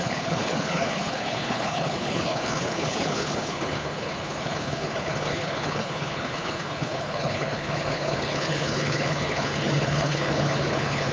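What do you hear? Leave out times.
Engine of a tall three-legged wheeled beach tractor running steadily, a low hum with a higher whine, as it drives out of the surf, over the steady hiss of breaking waves.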